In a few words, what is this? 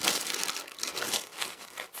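piping bag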